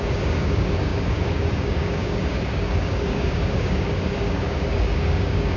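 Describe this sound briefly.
Steady drone of running plant-room machinery, with a constant hum under an even rumble.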